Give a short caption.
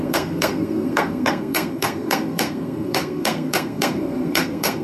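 Small hammer striking a thin hot steel rod on a small hand-forged, hardened steel Viking-style anvil. It starts with a few single blows.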